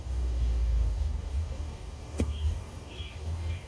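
Wind buffeting the microphone, an uneven low rumble that swells in the first second or so. A single sharp click comes about two and a half seconds in, followed by a few faint high chirps.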